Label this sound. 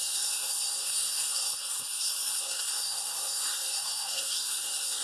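angle grinder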